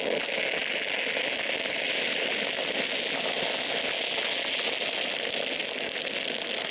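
A batch of firecrackers going off in a rapid, continuous crackle of many small pops, cutting off shortly before the end.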